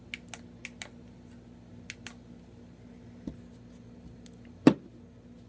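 Light scattered clicks and ticks of a small Allen wrench and hands handling a pistol, with one much louder sharp click about four and a half seconds in.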